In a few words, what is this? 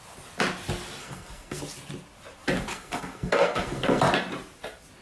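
food processor bowl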